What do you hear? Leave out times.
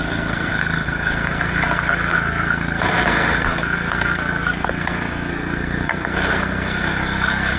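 Go-kart engine running continuously, its pitch rising and falling as the kart speeds up and slows through the lap, with a few short knocks.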